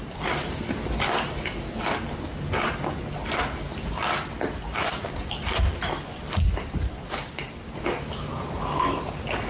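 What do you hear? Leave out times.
Dry chalk being bitten and chewed close to the microphone.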